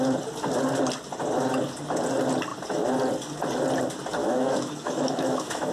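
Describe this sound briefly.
Top-loading Electrolux Turbo Limpeza 8 kg washing machine agitating a full load in water: the agitator's motor and the sloshing clothes pulse back and forth in a quick, even rhythm of strokes. This is the rinse stage, where the machine mixes in the fabric softener.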